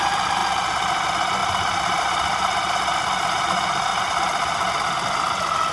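Fishon Spooler Pro's variable-speed electric motor running steadily as it winds fishing line onto a spinning reel spool. It gives a whine whose pitch slowly rises over the few seconds.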